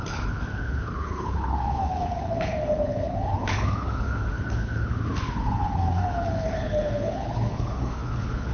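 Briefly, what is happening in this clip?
Emergency vehicle siren in a slow wail.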